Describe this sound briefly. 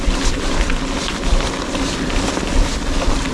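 Steady wind noise buffeting the microphone, with a low rumble and a few faint clicks.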